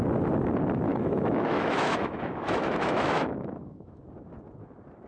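Wind buffeting the microphone inside a moving car, with a few harsher gusts. The noise falls away sharply a little before three and a half seconds in, leaving a quieter rush of travel noise.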